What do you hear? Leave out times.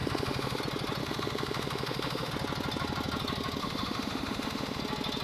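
Homemade air compressor running steadily: an electric motor belt-driving a single-cylinder piston pump, with a fast, even knocking beat.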